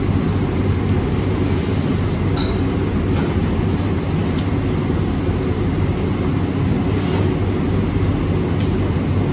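Steady low mechanical hum at an even level, with a few faint light clicks and clinks while food is eaten by hand from a plate.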